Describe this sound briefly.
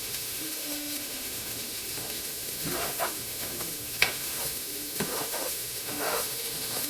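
Diced potatoes frying in oil in a cast-iron skillet: a steady sizzle, with a spatula scraping and clicking against the pan at irregular moments as the potatoes are stirred and turned.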